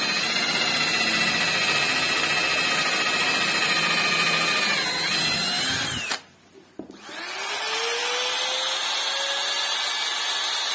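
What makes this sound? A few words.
power drill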